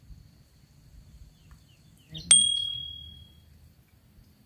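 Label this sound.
metal ding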